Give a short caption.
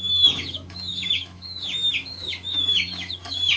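Young chicks peeping continuously.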